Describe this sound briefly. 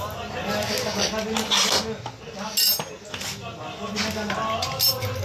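Hands handling a cardboard pizza box on a plastic bag, with scattered sharp clicks and rustles as the box is turned and its sealing tape picked at; a steady low hum runs underneath.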